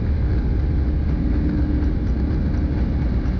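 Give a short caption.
Airbus A350-900 heard from inside the cabin during takeoff: its Rolls-Royce Trent XWB engines at takeoff power with the rumble of the takeoff roll, a loud steady drone that carries on through liftoff into the climb.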